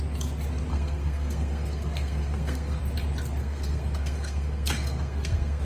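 A young macaque chewing a mouthful of leafy greens: faint irregular wet crunching clicks, one sharper click a little after four and a half seconds in, over a steady low hum.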